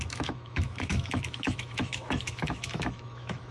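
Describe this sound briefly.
Irregular metal clicks and taps from a hydraulic crimping tool being slid and shifted into place over the adapter on a flexible shaft cable, over a steady low hum.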